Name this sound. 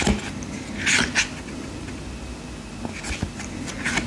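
booklet pages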